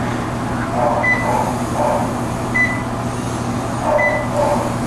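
Veterinary anesthesia monitor beeping with the heartbeat: three short, high, identical beeps about a second and a half apart, over a steady low hum of equipment.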